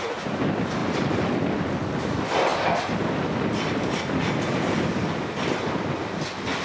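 Balfour Beatty track-laying machine working: steady mechanical running with continual irregular clanking and clattering, louder for a moment about three seconds in.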